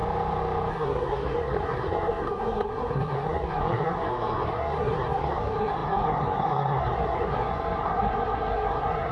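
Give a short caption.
Ducati Multistrada DVT's L-twin engine under way, heard from the bike itself.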